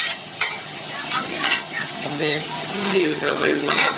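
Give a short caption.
Metal spatula scraping and tapping on a flat iron tawa as fish egg bhurji is stirred and chopped, with repeated short strikes over the sizzle of frying.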